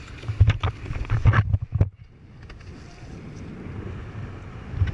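Wind buffeting an action camera's microphone on a kitefoiler riding over water, with splashing at the board. Loud gusts with sharp cracks in the first two seconds, then a quieter steady rush, rising again near the end.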